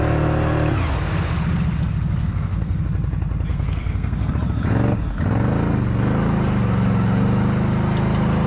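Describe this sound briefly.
2022 Can-Am Outlander 650 XMR's V-twin engine, tuned and fitted with an RJWC Krossflow exhaust, running under throttle.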